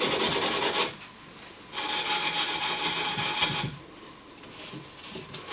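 Scotch-Brite abrasive pad scrubbed rapidly back and forth on a copper pipe, cleaning it to bright metal for good electrical contact. The scrubbing stops about half a second in, starts again, pauses again about three and a half seconds in, and resumes near the end.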